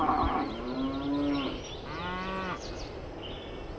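Cattle mooing: two separate calls, the second lower in pitch.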